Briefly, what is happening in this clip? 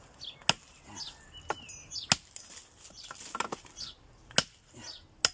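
Machete blade chopping a dry branch laid across a wooden stump, cutting it into firewood.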